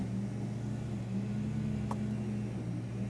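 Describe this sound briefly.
A steady low room hum, with two faint short clicks.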